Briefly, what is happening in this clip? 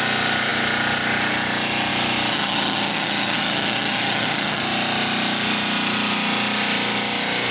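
KOOP KDF292F 22 HP air-cooled two-cylinder V-twin diesel engine on a cold start. A single click comes first.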